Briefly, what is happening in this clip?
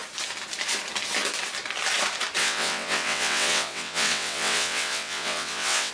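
Crumpled packing paper crackling and rustling as it is handled and pulled out of a cardboard box: a dense, continuous run of crackles.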